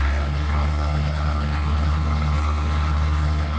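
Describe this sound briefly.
Engine of a tracked rice-hauling vehicle loaded with bags of paddy, running steadily as it drives.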